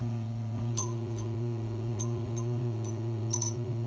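A wall switch clicks on, then a neon sign hums with a steady electrical buzz, broken by a few small irregular ticks and crackles.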